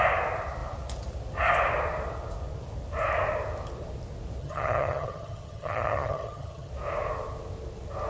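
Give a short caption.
Roe deer barking.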